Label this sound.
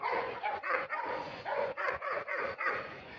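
dog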